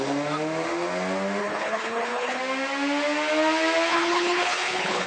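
Second-generation Suzuki Hayabusa's inline-four engine, fitted with a Brocks Performance full exhaust system, revving up under full throttle on a dyno: the pitch climbs steadily for about five seconds, breaks briefly, then holds high.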